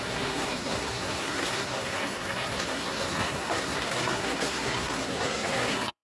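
Pot of palm oil rice sizzling steadily on a hot electric burner. The sound cuts out abruptly near the end.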